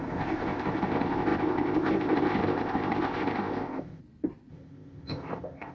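Bernina B 535 computerized sewing machine running steadily as it sews a row of edge stitching, stopping suddenly about four seconds in. A few small clicks follow.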